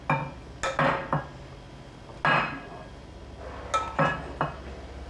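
A spoon clinking and knocking against bowls as banana slush is spooned out. There are about nine sharp clinks, irregularly spaced and bunched in small groups, each ringing briefly.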